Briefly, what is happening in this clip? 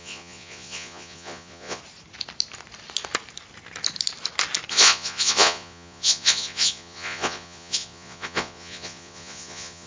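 A tabby cat biting and chewing at plastic pill packaging, making crinkling, crackling clicks.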